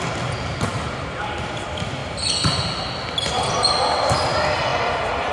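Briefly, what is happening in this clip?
Indoor volleyball being played: the ball is struck with sharp slaps and thuds at irregular intervals during rallies and bounces on the hardwood floor, echoing in a large hall. Players call out and shout between hits.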